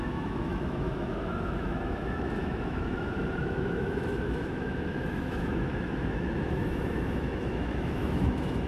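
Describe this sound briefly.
Seoul Subway Line 8 train heard from inside the car as it pulls away from a station and accelerates into a tunnel. Under a steady running rumble.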